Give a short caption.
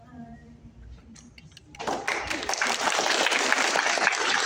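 A faint sung note dies away.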